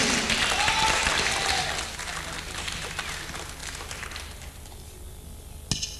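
Concert audience applauding, with a whistle in the first two seconds. The applause fades away over about five seconds, and a single sharp click comes just before the end.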